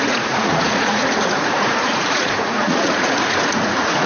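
Legs wading through knee-deep floodwater on a street, the water sloshing and swishing continuously.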